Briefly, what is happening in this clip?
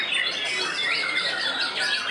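White-rumped shamas (murai batu) singing in contest cages, many birds at once: a loud, continuous tangle of overlapping whistles, chirps and quick trills.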